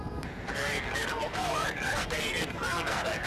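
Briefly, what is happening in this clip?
Mil Mi-17 helicopter's twin turboshaft engines and main rotor running at takeoff power as it lifts off and climbs, a steady hum under the noise, broken by cuts between camera positions.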